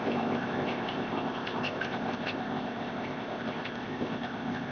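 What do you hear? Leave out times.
Narrow-gauge steam locomotive passing with its train.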